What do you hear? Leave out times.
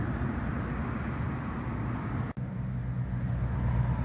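Steady outdoor vehicle noise: traffic and an engine running with a low, even hum.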